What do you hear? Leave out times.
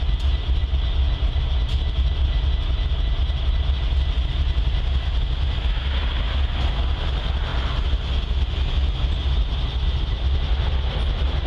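Norfolk Southern diesel locomotives idling with a steady low rumble, stopped at a grade crossing.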